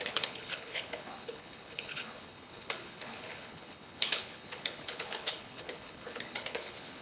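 Light, irregular clicks and taps of metal and plastic from hands handling an old Kodak folding camera and its film spool fittings, with the sharpest click about four seconds in and quick runs of ticks after it.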